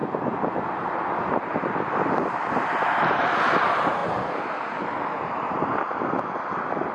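An aircraft passing close by: its engine noise swells to a peak about three and a half seconds in and then eases off, with wind buffeting the microphone.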